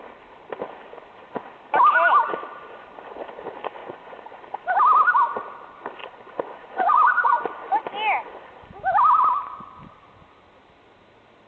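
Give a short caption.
Irregular splashing of water as two loons fight on the surface.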